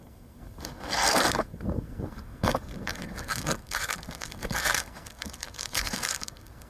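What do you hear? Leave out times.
Handling noise picked up by the glider's onboard camera.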